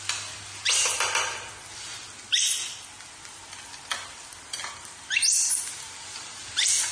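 Baby macaques giving short, high, squeaky calls, about four in all, each sweeping quickly in pitch, with a few light clicks of a metal spatula on the frying pan between them.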